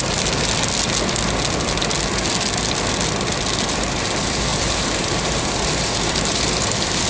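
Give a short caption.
Car driving at highway speed in rain, heard from inside the cabin: a steady low rumble of engine and tyres on the wet road, with rain hitting the windscreen and roof.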